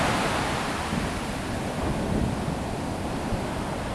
Sands lookout point under a waning crescent moon. The waves were around three feet with regular sets.